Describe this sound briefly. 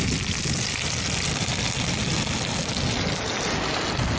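Fish fingers and eggs sizzling in a frying pan over a wood-burning twig stove, a dense, steady crackle.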